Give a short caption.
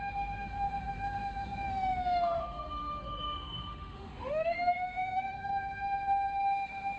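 Fire engine sirens wailing as the trucks pass: a tone that holds steady, slides down.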